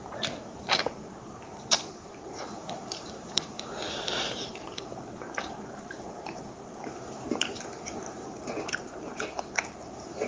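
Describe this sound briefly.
Close-miked eating sounds: scattered wet clicks and smacks of chewing and of licking and sucking food off the fingers.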